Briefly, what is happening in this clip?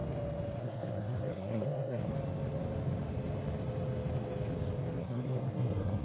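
MCW Metrobus double-decker bus running: a steady low engine drone with a whine that slowly falls in pitch.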